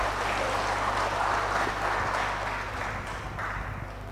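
Congregation applauding: dense, even clapping that thins out and fades toward the end.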